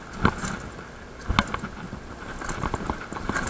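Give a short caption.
Mountain bike riding down a rocky trail: tyres crunching over loose stones, with scattered knocks and rattles as the wheels strike rocks.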